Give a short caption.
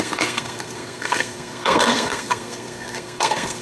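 Hands handling a plastic embossing folder and cardstock, giving a few light clicks and clacks.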